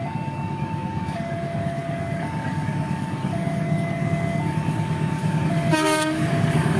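Railway level-crossing warning alarm sounding a two-tone chime, switching between a low and a high tone about once a second, over the rumble of passing passenger trains. About five and a half seconds in, an approaching diesel locomotive gives a short horn blast, and the train noise grows louder toward the end.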